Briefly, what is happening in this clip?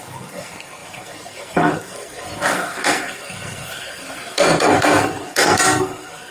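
Spatula scraping and knocking against a steel kadhai while stirring thick grated-carrot halwa.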